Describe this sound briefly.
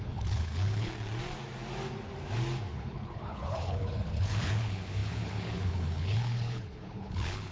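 Monster truck engine running hard, with the throttle blipped in repeated revving surges over a low rumble.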